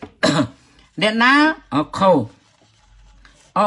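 Speech: a man talking, with a short sharp burst about half a second in.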